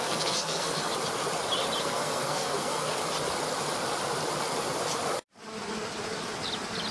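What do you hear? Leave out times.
Water rushing steadily over rocks in a waterfall cascade.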